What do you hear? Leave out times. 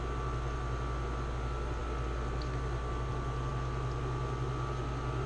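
Steady hum and rushing noise of an air-conditioning unit running, with a faint steady tone above it.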